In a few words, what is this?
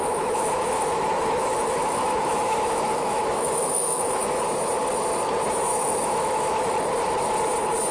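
jet turbine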